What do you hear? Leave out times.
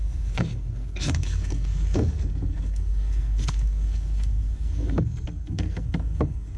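Scattered knocks, clicks and rustles of handling on a fishing kayak over a steady low rumble.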